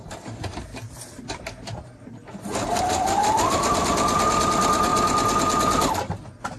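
Electric sewing machine stitching through paper to sew a pocket closed. About two and a half seconds in the motor speeds up with a rising whine, then runs at a steady pace with a rapid needle rhythm, and stops suddenly about a second before the end. A few light handling clicks come before it starts.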